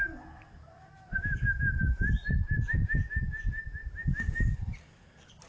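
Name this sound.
whistling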